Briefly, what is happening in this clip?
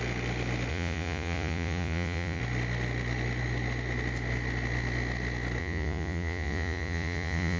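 Turboprop airliner's engines and propellers droning steadily, heard from inside the cabin.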